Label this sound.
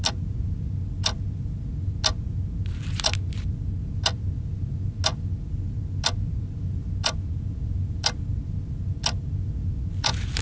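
wall clock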